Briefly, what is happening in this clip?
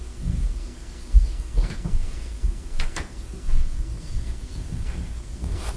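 Dull thuds and bumps from a neighbouring unit carried through the floor, about four heavy ones at irregular intervals.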